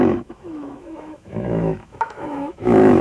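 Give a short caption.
Rhinoceros calls.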